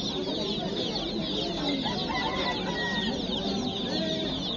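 Dense, nonstop peeping from dozens of broiler chicks crowded in a net basket: many short, high, downward cheeps overlapping at once.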